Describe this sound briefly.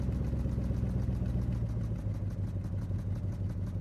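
A 1966 Plymouth Barracuda's 318 two-barrel V8 idles through the exhaust.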